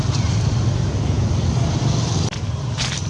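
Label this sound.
traffic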